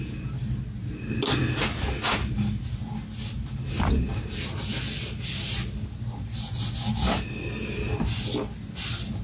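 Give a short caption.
Damp cloth rubbing over a painted wooden board in faint, uneven strokes, with a few light knocks.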